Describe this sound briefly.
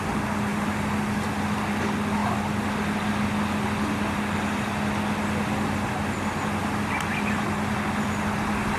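Steady low mechanical hum with a constant two-tone drone, unchanging throughout.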